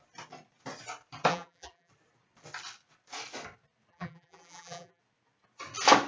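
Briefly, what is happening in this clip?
Hands opening a cardboard hockey card box and sliding out and stacking the wrapped card packs.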